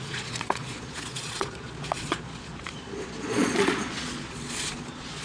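Cats eating dry kibble from plastic containers on dry leaves: four sharp clicks and taps in the first two and a half seconds, then a brief rustle of dry leaves about three and a half seconds in.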